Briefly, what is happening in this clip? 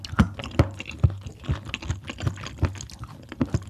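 Close-up chewing of abalone: a rapid, dense run of wet mouth clicks and squelches.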